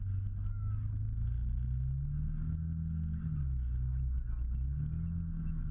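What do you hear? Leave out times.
Off-road vehicle's engine running while driving over a rough forest track, heard close up from the bonnet.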